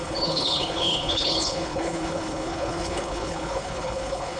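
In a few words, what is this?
bumblebee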